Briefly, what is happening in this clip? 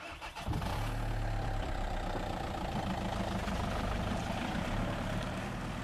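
A car door slams shut.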